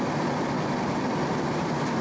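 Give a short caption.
Steady cabin noise of a Boeing 767-300ER airliner in cruise, heard from a window seat beside the engine: a constant rush of jet engine and airflow that holds level throughout.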